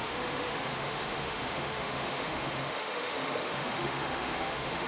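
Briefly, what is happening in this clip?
Gas furnace running while it fires: a steady whoosh of blower and burners over a low hum. A few brief clicks break through it.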